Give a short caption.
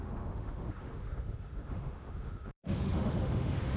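Quad bike (ATV) engine running steadily on the move, with strong wind noise on the microphone.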